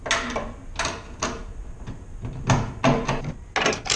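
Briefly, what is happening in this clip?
3/8-inch bolts clicking and knocking in a series of short, irregular taps as they are pushed down through the mounting holes of the auxiliary fuel tank and truck bed.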